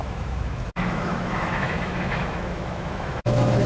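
Steady vehicle and road noise with a low hum, cut off abruptly about half a second in and picking up again. Near the end it gives way to a louder, steady electrical hum.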